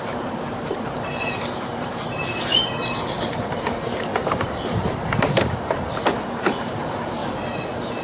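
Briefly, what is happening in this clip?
Scattered sharp clicks and taps of hands working on a lawn mower's engine parts.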